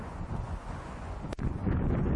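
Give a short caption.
2004 Corvette's 5.7-litre LS1 V8 idling steadily, with wind buffeting the microphone.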